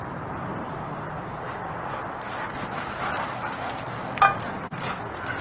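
Dogs play-wrestling on gravel: paws scuffling and scratching over a steady background hiss, with one short, sharp yip a little under four and a half seconds in.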